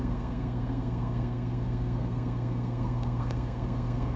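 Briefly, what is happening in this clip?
Steady hum and water noise of a running saltwater aquarium's pumps and equipment.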